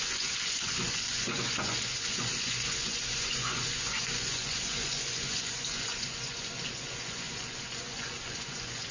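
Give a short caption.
Chopped onions sizzling and crackling in hot oil in a non-stick frying pan, just after being tipped in; the sizzle gradually dies down as they settle.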